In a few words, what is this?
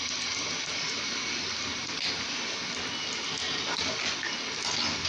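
spoon stirring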